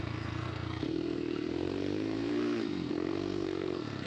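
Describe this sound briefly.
YCF Bigy pit bike's single-cylinder four-stroke engine ridden hard on a dirt track.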